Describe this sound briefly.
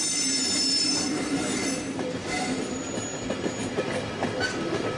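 Container freight wagons rolling past close by: steady wheel-on-rail noise.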